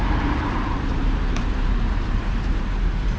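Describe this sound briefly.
Street traffic: a steady low rumble.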